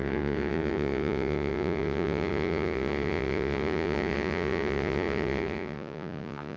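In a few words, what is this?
rally car engine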